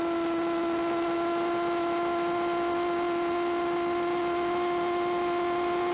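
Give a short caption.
Lady Anne Boleyn Rev.07 stainless steel valveless pulsejet, fuelled with propane vapour, starting.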